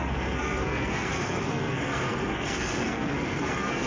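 Steady background rumble and hiss, even throughout, with no distinct knocks or clinks.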